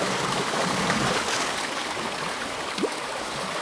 Minnehaha Avenue, Takapuna, Auckland, New Zealand - thorne bay lake outlet
One stream of the outflow of Lake Pupuke